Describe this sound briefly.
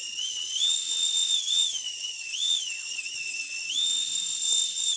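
A high-speed rotary tool's cut-off wheel whines as it cuts into a rifle's metal muzzle brake. The high whine sags in pitch each time the wheel is pressed into the metal and rises again as the pressure eases, over and over.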